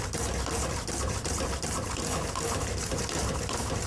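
Spätzle grater (Spätzlehobel) being pushed rapidly back and forth along its metal rail over a pot, its dough-filled hopper rattling and clacking in quick, irregular strokes as the dough is pressed through into the water.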